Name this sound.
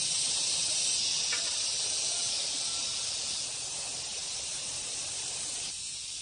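insects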